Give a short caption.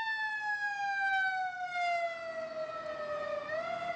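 Fire engine's mechanical siren winding up from a low growl to a steady high wail.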